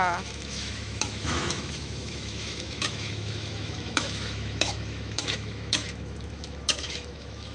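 Snails in their shells sizzling in hot oil in a steel wok while a metal spatula stirs them, the spatula scraping and clicking against the wok about once a second. The snails have just gone in on top of chilies already fried in the oil.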